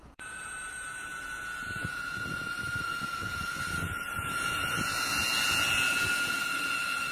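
DJI Avata FPV drone in flight: a steady rushing hiss with a high, steady whine. It starts abruptly about half a second in and slowly grows louder.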